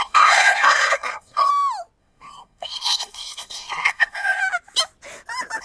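Squeaky, high-pitched Teletubby character vocal sounds: a string of short wordless calls, many sliding down in pitch, with a breathy, giggly stretch near the end.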